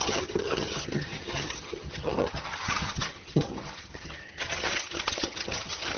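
Rolled diamond painting canvas, stiff and covered in plastic film, crinkling and rustling as it is unrolled and pressed flat by hand, with scattered small taps and crackles.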